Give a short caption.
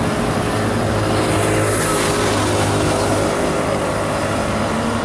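Race convoy vehicles, cars and a motorcycle, driving past close by behind a cycle race.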